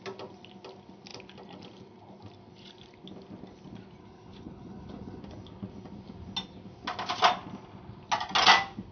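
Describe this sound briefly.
Cooked macaroni being scraped from a glass bowl with a silicone spatula into an aluminium pan of white sauce: soft scrapes, wet slides and small knocks.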